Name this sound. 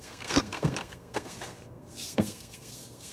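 knocks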